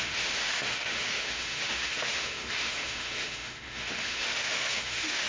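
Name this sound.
plastic bag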